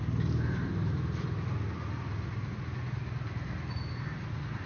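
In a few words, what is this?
vehicle engine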